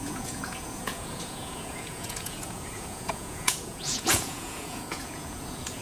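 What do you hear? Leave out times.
Steady high-pitched drone of insects in a forest swamp.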